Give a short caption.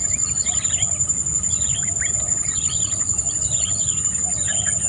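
A steady high-pitched insect drone.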